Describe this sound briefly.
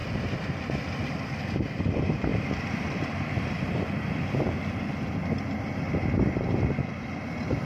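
Yanmar AW82V rice combine harvester running steadily as it cuts and threshes rice, its engine and threshing machinery growing louder as it comes closer.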